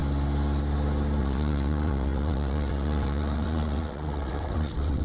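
Chevrolet D10 pickup's Perkins four-cylinder diesel engine running under way, heard from inside the cab. About four seconds in the revs drop and then settle at a lower, steady pitch.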